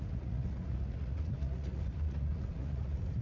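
Heavy rain in a thunderstorm, a steady hiss with an uneven low rumble underneath.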